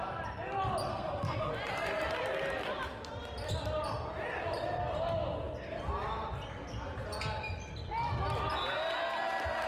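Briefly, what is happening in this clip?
Indoor volleyball play echoing in a gymnasium: the ball struck and bouncing.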